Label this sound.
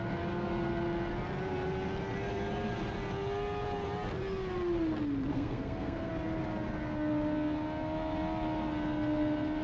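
race car engine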